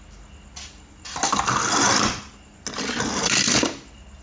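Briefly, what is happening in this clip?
Die-cast toy cars being set down and pushed across a corrugated plastic board and a foam ledge.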